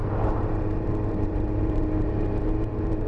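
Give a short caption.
A 1984 Suzuki GSX-R400's inline-four engine running steadily while riding.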